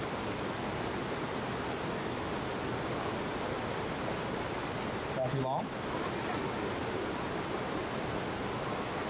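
Steady rushing noise of flowing river water, even in level with no rhythm or pitch.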